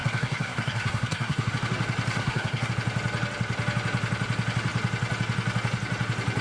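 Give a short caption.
A small engine running steadily at idle, an even low hum.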